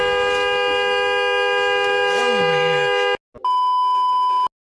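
A car horn held down, a steady two-note blare, which cuts off abruptly after about three and a half seconds. After a short gap, a steady test-tone beep plays for about a second.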